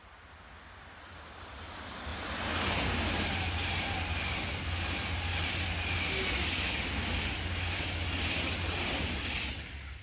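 Coupled DB ICE-T electric multiple units (class 411 and 415) passing at speed: a rush that swells as the train approaches, holds loud and steady with a rhythmic beat about twice a second as the wheelsets go by, then falls away near the end.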